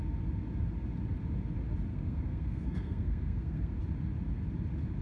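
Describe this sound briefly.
Steady low roar of an Airbus A321 heard inside the passenger cabin during the descent to land: engine and airflow noise.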